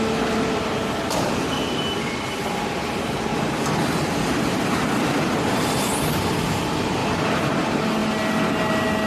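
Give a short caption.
Hydraulic metal-chip briquetting press running.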